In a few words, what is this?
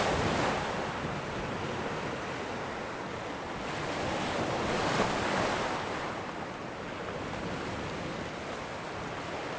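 ocean waves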